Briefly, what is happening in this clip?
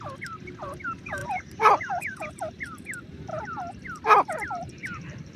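Female grey francolin calling in a rapid run of soft chirps, many short falling notes, with several louder calls standing out among them.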